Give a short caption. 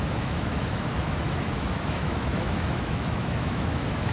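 Steady, unbroken rushing of water discharging through a river dam's gates and churning in the tailwater below, heavy in the low end.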